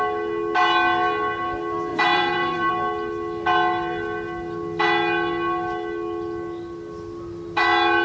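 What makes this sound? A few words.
church bell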